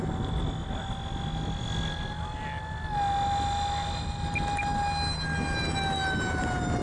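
Electric ducted-fan motor of the Electrifly F-20 Tigershark RC jet whining in flight. The whine steps up slightly in pitch about two and a half seconds in, then slowly falls, over a low rumble.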